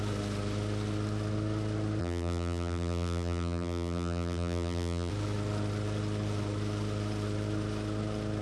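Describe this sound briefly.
Cub Cadet SC500K walk-behind lawn mower's 173cc engine running at a steady, unchanging speed while cutting grass.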